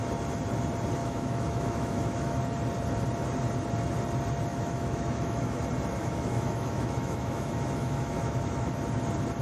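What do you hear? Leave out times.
Helicopter cabin noise in flight: a steady low drone from the rotor and engines, with a few thin, steady higher tones over it.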